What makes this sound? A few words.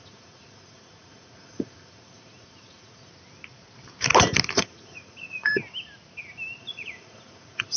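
golf drive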